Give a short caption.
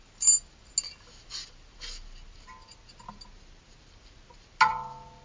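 Spanner clinking against the steel of a car's front wheel hub at the ABS speed sensor: a few light metallic clinks.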